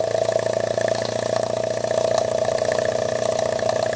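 Scratch-built double-acting uniflow-type model steam engine running fast on live steam. Its large central exhaust gives a rapid, even stream of beats over a steady tone.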